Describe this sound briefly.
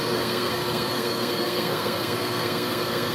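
Aeon Mira 9 CO2 laser engraver running while it engraves: a steady machine hum and whir with a constant drone of a few fixed tones, unchanging throughout.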